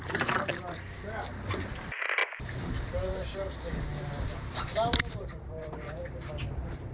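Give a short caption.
A boat engine running with a steady low hum, under fabric rubbing on the microphone and distant talk.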